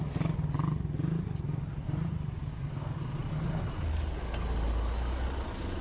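Motor vehicle engines running close by in road traffic, with a deeper engine rumble taking over about four seconds in.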